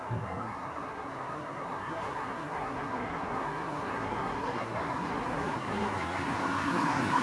Contención Island Day 51 inner northeast - Walking to the sounds of Contención Island Day 51 Wednesday February 24th
The Poplars Roseworth Avenue The Grove Yonder Cottage
Fencing contains the laurel bush gloom
The bursting twisted tracery of tree bark
A dog sniffs the gate post
Cyclist chat within the pulse of traffic